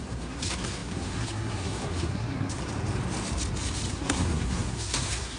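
A hand digging into and crumbling dry, powdery red dirt: soft gritty crunching and sifting, with a few sharper crackles, the clearest about half a second in and again about five seconds in, over a low steady rumble.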